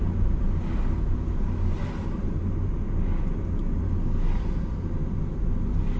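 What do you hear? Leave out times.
Car cabin noise while driving: a steady low rumble of engine and tyres on the road.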